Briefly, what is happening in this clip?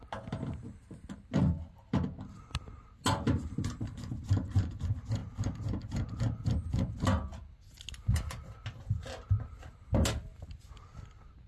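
Hand-work noises from tools and metal parts being handled: a run of irregular knocks, clicks and rubbing, broken by several sharp louder bangs.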